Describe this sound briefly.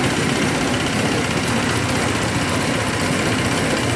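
Stationary diesel engine driving a grass and forage chopper, running steadily while leaves and stalks are fed in and shredded.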